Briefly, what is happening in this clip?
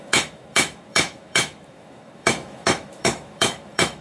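Hand hammer striking a red-hot 1 inch by 3/16 inch mild steel bar on an anvil, each blow ringing.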